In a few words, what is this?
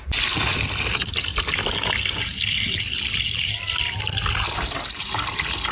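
running water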